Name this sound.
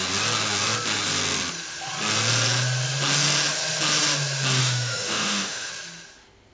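file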